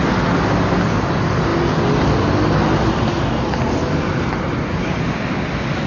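Street traffic noise: a steady low rumble of vehicle engines, a little lower in the second half.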